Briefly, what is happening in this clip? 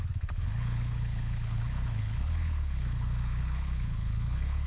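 An off-road motorcycle engine running, its revs rising and falling, under a heavy low rumble.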